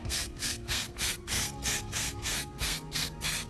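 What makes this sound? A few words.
spray paint can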